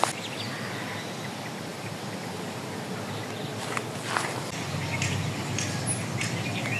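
Steady outdoor background noise with a few soft, irregular footsteps of a person walking.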